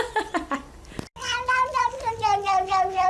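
A quick run of short cat calls, then after a break one long drawn-out tabby cat meow that slowly falls in pitch with a fast wavering pulse.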